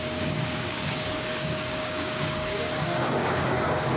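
High-velocity pet grooming dryer running steadily: a loud, even rush of air through its hose with a constant motor whine.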